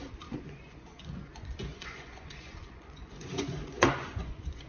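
Kitchen knife sawing through cooked meat on a wooden cutting board, with irregular scraping and a sharp knock of the blade on the board about four seconds in.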